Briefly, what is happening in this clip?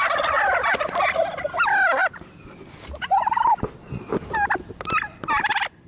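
Turkey toms gobbling over and over.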